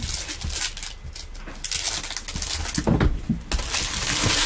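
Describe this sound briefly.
Foil wrappers of Bowman's Best baseball card packs being torn open and crinkled, with cards handled and a few light knocks on the table.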